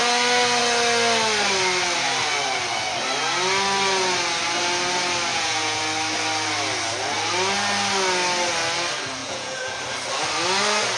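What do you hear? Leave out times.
Chainsaw carving a block of ice.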